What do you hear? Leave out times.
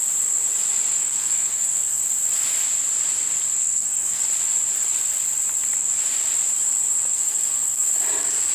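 Steady high-pitched chorus of crickets.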